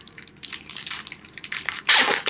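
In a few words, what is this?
plastic packaging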